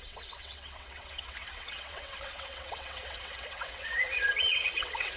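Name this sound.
stream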